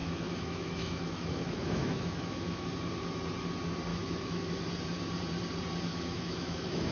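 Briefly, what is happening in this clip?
Steady industrial machine drone: a constant low hum over a rushing noise, with a few faint knocks.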